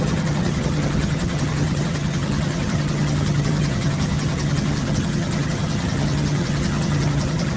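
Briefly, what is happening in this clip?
Bell UH-1 Huey helicopter in steady flight, heard from on board: its turbine engine and two-blade main rotor make a loud, unbroken drone with a steady low hum.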